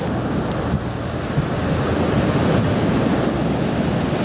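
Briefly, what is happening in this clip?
Rough surf breaking on a pebble beach, a steady loud rush, with wind buffeting the microphone.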